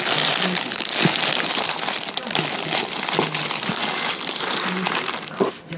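Clear plastic bags of packaged squishy toys crinkling and crackling as they are handled and moved.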